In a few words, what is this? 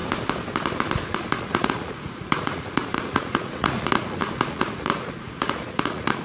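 fireworks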